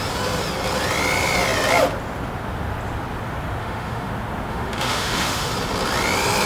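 Power drill running into the pressure-treated lumber of the run's frame in two bursts of about two seconds each, its motor pitch rising as it spins up and dropping as it stops.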